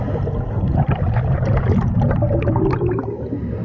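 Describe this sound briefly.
Scuba regulator breathing heard underwater.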